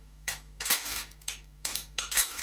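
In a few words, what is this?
air pistol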